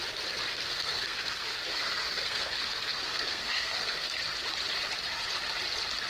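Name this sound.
flowing water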